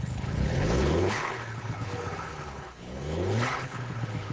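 Turbocharged three-cylinder engine of a stage 2 remapped VW Polo 1.0 TSI revved twice while stationary, each rev ending in the hiss of the turbo blow-off valve venting as the throttle shuts.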